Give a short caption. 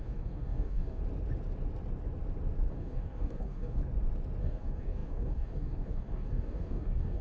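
Steady road noise inside a car cruising at speed on a wet dual carriageway: a continuous low rumble of tyres, engine and wind that stays even throughout.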